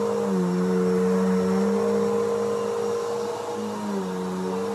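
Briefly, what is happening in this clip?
Bissell PowerForce bagged upright vacuum cleaner running on carpet.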